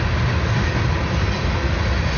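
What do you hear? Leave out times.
Freight train of boxcars and tank cars rolling past.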